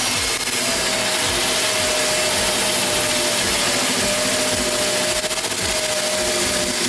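Corded electric drill running steadily under load as its bit bores through to enlarge a hole, then winding down near the end.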